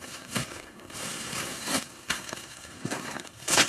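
Soil-filled sample bags being handled over rocky ground: uneven crinkling and rustling with scattered clicks, and a louder burst near the end.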